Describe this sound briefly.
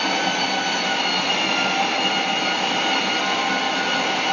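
Electric-motor-driven grain mill running steadily with a high whine, milling malted barley from its hopper. The pitch dips and recovers slightly along the way.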